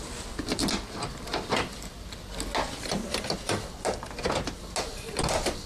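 A string of sharp, irregular clicks and clacks from a car door's lock and latch, worked with a key in the lock cylinder, with one heavier clack near the end. It is the test of a newly fitted door latch and central-lock unit.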